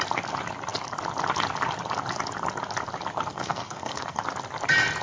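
Coconut-milk fish stew simmering in a pan on a low flame, a dense crackle of small bubbling pops. A short ringing tone comes near the end.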